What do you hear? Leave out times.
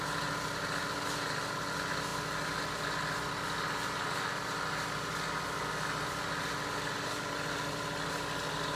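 Steady mechanical hum, like a motor running, holding several tones with no change in pitch.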